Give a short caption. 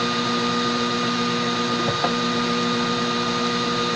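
Homemade DIY 3D printer running mid-print: a steady machine hum and whine.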